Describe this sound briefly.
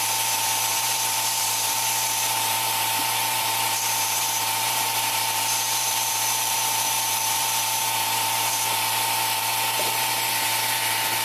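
A small power tool running steadily at one constant pitch.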